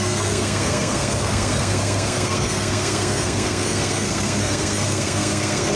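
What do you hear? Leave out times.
Industrial shredder (silage/straw shredder) running steadily with a constant hum and drone and no knocks or grinding.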